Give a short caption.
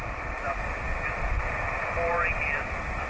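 Yaesu FT-817ND transceiver's speaker playing the amateur band: a steady, thin-sounding hiss of band noise with weak, garbled voices of distant stations fading in and out.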